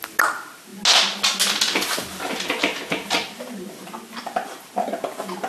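A kitchen cupboard door knocking shut: a sharp click, then a louder knock, followed by a jumble of small knocks and rustles as the door is handled.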